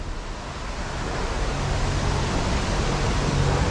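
Steady rushing hiss with a faint low hum underneath: the running noise of a truck wash bay.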